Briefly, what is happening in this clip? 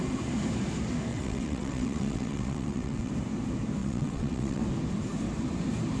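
SNCB Class 20 electric locomotive pulling away.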